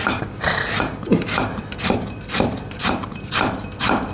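Chinese cleaver slicing fresh ginger thinly on a round wooden chopping block, the blade knocking on the board in an even rhythm about twice a second.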